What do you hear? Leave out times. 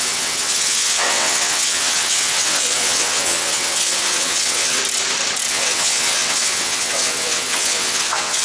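Continuous crackling and sizzling hiss with many sharp clicks.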